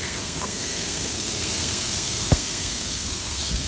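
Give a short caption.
Snowstorm wind blowing hard through bare trees, a steady hiss with a low, unsteady rumble of wind on the microphone.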